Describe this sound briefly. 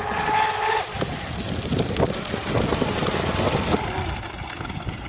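Pro Boat Zelos 48 RC speedboat's brushless electric motors whining as it runs across the pond.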